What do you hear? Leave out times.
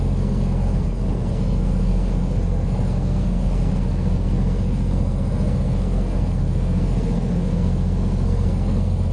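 Canal passenger boat's big inboard diesel engine running loud and steady under way.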